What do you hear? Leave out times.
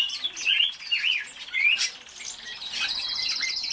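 Red-billed leiothrix (Pekin robin) and other cage birds chirping and calling: a steady stream of short high chirps.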